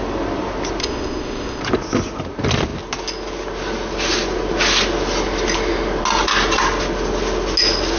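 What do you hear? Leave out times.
Metal parts being handled and set down on a T-slotted cast-iron machine table: scattered clinks and knocks, a few ringing briefly, over a steady hum.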